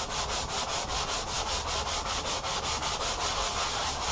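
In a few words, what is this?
sanding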